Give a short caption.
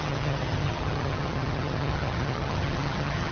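Steady, even rushing noise with a deep rumble, unchanging throughout.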